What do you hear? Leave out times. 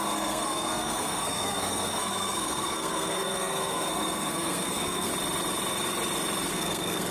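CNC turning lathe running in production, its spindle turning and the tool cutting a metal part, with a steady high whine and wavering mid-pitched machine tones. The high whine drops out briefly a few times.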